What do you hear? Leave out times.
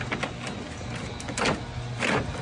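Plastic front grille of a Mercedes Sprinter being fitted and snapped into its bottom clips: a few sharp plastic clicks and knocks.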